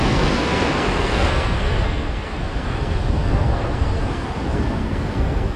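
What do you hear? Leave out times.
Small surf breaking and washing up a sandy beach, the noise swelling and easing as the waves come in, with wind buffeting the microphone as a steady low rumble underneath.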